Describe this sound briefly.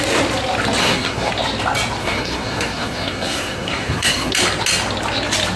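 Wire-mesh skimmer scraping and clinking against a metal wok as crisp-fried pomelo leaves are scooped out of hot oil and drained, over a light hiss from the oil.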